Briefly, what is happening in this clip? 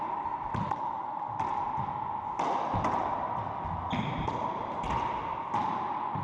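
Racquetball rally.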